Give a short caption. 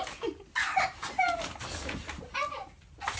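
Indistinct children's voices in short exclamations rather than clear words, over low handling rumble.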